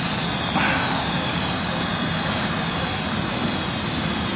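Gaui 330-X quadcopter in flight, its electric motors and propellers giving a steady high-pitched whine.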